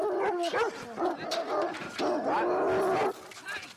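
Dog barking in several long, drawn-out, howling calls, falling quiet about three seconds in.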